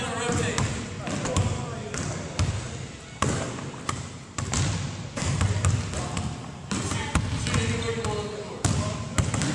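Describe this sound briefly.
Basketballs bouncing on a hardwood gym floor: an irregular run of sharp bounces from dribbling and shots, with people talking in the background.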